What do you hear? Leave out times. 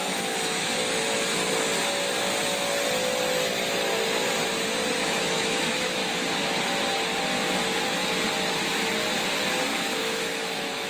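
Machinery of a breakfast-cereal production line running.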